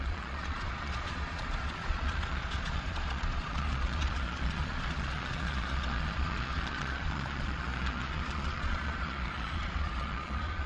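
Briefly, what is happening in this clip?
HO scale model freight cars rolling past on the track: a steady rattle of small metal wheels with many fine clicks, over a low rumble.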